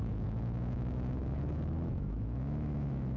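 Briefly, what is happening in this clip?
Motorcycle engine running loud and close.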